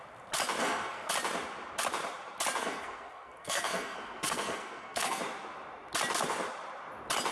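Walther PPQ M2 9mm pistol firing ten shots at a steady, unhurried pace, roughly one every three-quarters of a second, each shot a sharp crack with a short echoing tail; two shots come close together about six seconds in.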